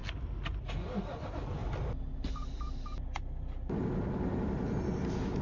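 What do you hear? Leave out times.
Freightliner Cascadia semi truck cab: a few clicks and three short beeps.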